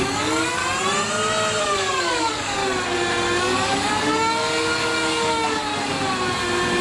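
A heavy engine running continuously under varying load, its pitch slowly rising and falling every couple of seconds as it revs up and down.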